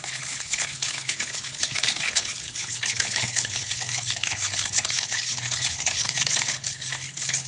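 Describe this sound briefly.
Wire whisk beating a thick cream mixture in a plastic bowl: a fast, steady clicking and scraping of the wires against the bowl, over a steady low hum.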